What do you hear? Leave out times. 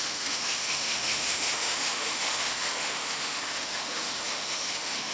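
Remote-controlled LEGO train running on plastic track: a steady hissing whir of the battery-powered motor and wheels.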